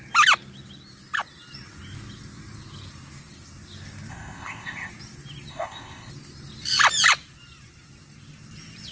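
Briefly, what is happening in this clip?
Parrot calls from an Indian ringneck parakeet and an Amazon parrot: loud, short squawks and whistled notes scattered through, several in quick pairs.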